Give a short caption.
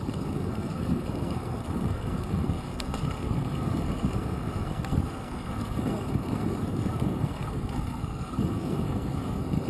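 Wind and road noise from a bicycle riding on wet pavement, buffeting a handlebar-mounted action camera's microphone.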